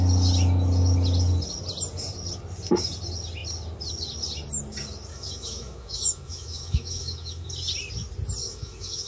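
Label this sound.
engine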